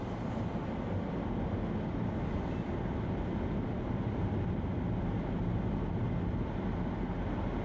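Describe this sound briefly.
Steady rumble of road noise heard from inside a moving vehicle on a snow-covered highway, with a semi-trailer running close alongside.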